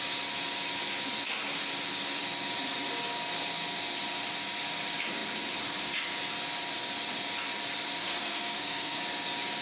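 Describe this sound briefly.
Extrusion blow molding machine running: a steady mechanical hum and hiss with several constant tones.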